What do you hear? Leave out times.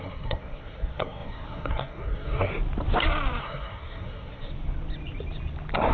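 Scattered sharp clicks and knocks of a fishing rod and reel being handled and made ready for a cast, over a steady low hum.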